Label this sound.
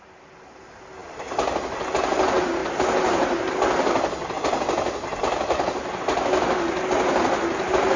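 train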